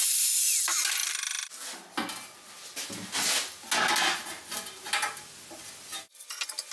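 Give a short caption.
Angle grinder cutting thin sheet metal.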